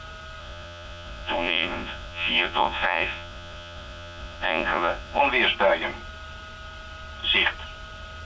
workum, het zool: marina, berth h - the city, the country & me: wheather forecast
wheather forecast of the netherlands coastguard at 11:05 pm on channel 83
the city, the country & me: june 20, 2013